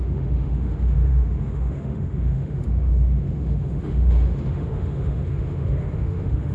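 Low, uneven rumble of wind buffeting the phone's microphone on the balcony of a ship under way, swelling and easing in gusts over a steady low hum.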